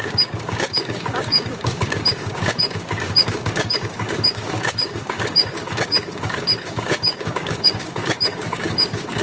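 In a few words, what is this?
stationary engine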